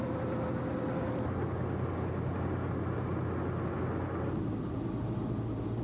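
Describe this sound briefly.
Road noise inside a moving car: steady engine and tyre drone.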